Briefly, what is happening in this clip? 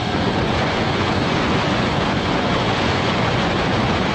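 Steady, loud wind noise across a GoPro Hero 9's microphone while riding a road bike at speed on asphalt, with tyre noise mixed in.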